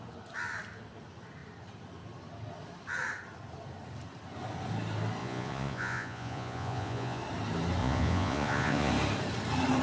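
A bird gives four short calls, spaced a couple of seconds apart, while a low rumble builds over the second half and becomes the loudest sound near the end.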